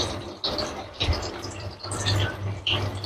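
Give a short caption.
Paneer balls deep-frying in hot oil, sizzling and crackling in irregular spurts, with a faint low hum underneath.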